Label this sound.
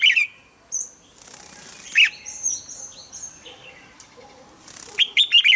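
bulbul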